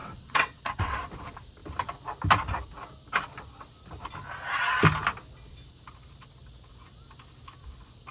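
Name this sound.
hardware handling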